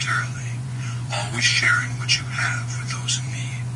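A faint, whispered voice speaking, over a steady low hum.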